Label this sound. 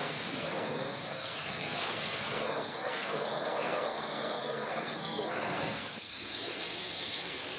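pressure washer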